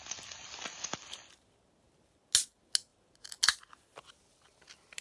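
Fried eggs and bacon sizzling and crackling in a frying pan. This stops abruptly about one and a half seconds in, and a string of sharp clicks and snaps follows, the loudest in the middle and fainter ones after.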